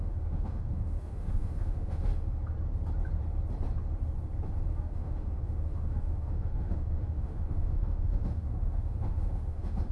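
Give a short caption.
KiHa 48 diesel railcar running along the line, heard on board: a steady low diesel engine drone with occasional clicks from the rail joints.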